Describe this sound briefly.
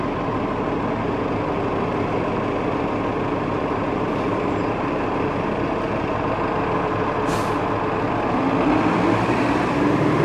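2018 Gillig Advantage Low Floor transit bus running at a stop.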